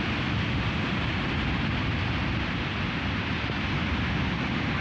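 Low ocean waves breaking and washing up a sandy shore: a steady hiss of surf.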